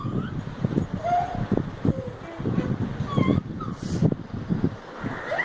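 A small child's short, high squeals and squeaky vocal sounds, several brief rising and falling cries spread through, over rustling and soft bumps of bedding being handled.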